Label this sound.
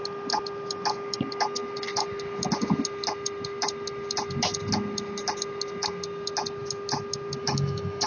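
pocket watch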